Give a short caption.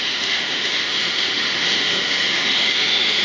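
Model WDG 4P diesel locomotive's sound decoder playing a running diesel engine through its small speaker, thin and steady, with nothing in the deep bass.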